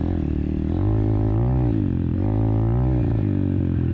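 Apollo RFZ pit bike's single-cylinder four-stroke engine under way, revving up and easing off twice as the rider works the throttle.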